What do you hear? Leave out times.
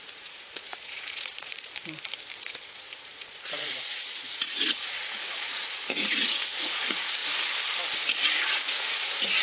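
Onions, curry leaves, dried red chillies and ginger-garlic paste sizzling in hot oil in a kadai, stirred and scraped with a spatula.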